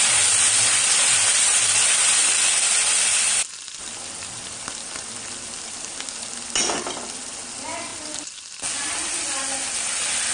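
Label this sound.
frying food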